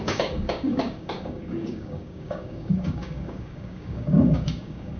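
Audience applause dying away in the first half second, then the hush of a small room with a few scattered knocks and a brief murmur of a voice about four seconds in.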